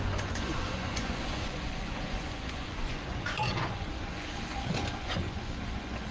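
An egg omelette topped with cheese sizzling in a frying pan on a gas burner, with a few sharp clinks of a metal spatula against the pan as the omelette is folded, the clearest about three and a half and five seconds in.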